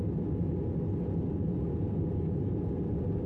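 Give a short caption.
Steady cabin roar of an Airbus A321 airliner in flight, from jet engines and airflow, heard from a seat over the wing during the approach to land. The noise is deep and even, with a faint steady whine held under it.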